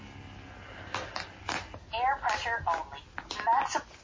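Eye Oasis 2 eye massager's recorded voice prompt talking faintly, after a few sharp clicks from its buttons being pressed about a second in.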